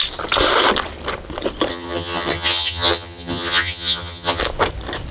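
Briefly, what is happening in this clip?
Close-miked eating sounds of biting into a curried chicken leg piece and chewing it: a run of short wet clicks and smacks.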